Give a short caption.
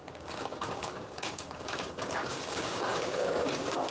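Plastic food packaging and small items being handled: scattered light clicks and crinkles.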